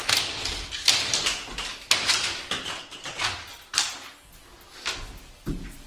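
Irregular knocks, taps and thuds inside a truck's empty box body as old light fixtures and their wiring are taken down and handled.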